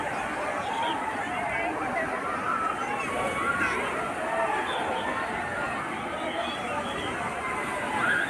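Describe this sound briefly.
Crowd of bathers in a wave pool chattering and shouting together over the steady wash and splash of waves.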